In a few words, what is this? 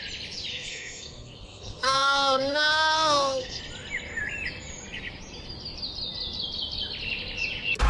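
tractor engine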